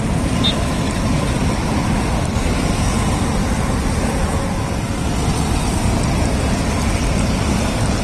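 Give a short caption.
Steady roadside traffic noise.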